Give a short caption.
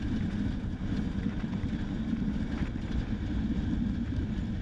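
Rally car engine running under load, with road and wind noise inside the cabin, as the car drives off-road.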